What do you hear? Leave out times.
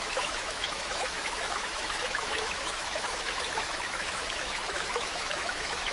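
A stream flowing steadily: an even, unbroken rush of running water.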